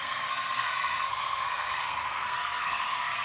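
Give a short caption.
Roco model of the Ontario Northland Northlander trainset running, its DCC sound decoder playing a steady diesel engine sound through the model's small speaker.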